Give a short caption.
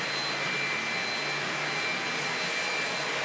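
Leaf blower running steadily at full speed: a loud rush of air with a steady high-pitched fan whine on top.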